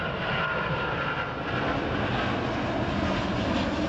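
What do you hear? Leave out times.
Boeing 777-200ER's two Rolls-Royce Trent 892 jet engines at takeoff thrust as it climbs out past overhead: a steady loud roar.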